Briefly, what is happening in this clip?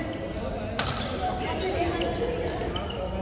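Badminton racket strings striking a shuttlecock during a rally: two sharp cracks.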